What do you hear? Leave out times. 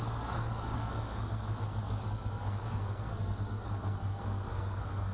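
Passenger train running across a bridge: a steady rumble of wheels on rails with a low hum.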